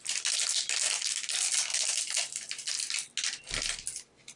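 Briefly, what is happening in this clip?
Plastic wrappers of 2018-19 Panini Prizm basketball cello packs being torn open and crinkled by hand, in several bursts of crackly rustling with short pauses between.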